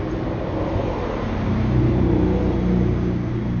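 A motor vehicle's engine running on the street, a steady low rumble that grows a little louder toward the middle and then eases off.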